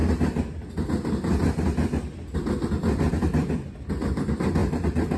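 Freight train of covered hopper grain cars rolling past close by: a steady rumble of wheels on the rails, dipping briefly about every one and a half seconds as each car goes by.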